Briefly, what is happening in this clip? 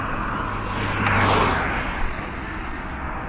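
Yamaha MT-15's single-cylinder engine running as the motorcycle slows to a stop at the roadside and ticks over, a steady low pulsing rumble.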